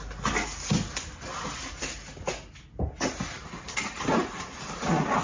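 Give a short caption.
Large cardboard shipping box being opened by hand: scissors cutting the packing tape and the cardboard flaps scraping and rustling as they are pried up.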